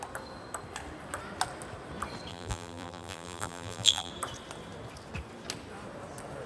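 A table tennis rally: the celluloid ball clicks irregularly off the bats and the table, about two or three times a second. A short high squeak joins the loudest click a little past three and a half seconds in, likely a sneaker on the sports floor.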